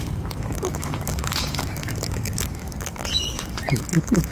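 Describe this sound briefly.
Cockatoos and a lorikeet feeding from a seed container: a steady run of small clicks and cracks from beaks working the seed, with a few short high chirps.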